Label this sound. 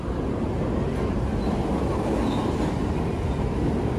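subway train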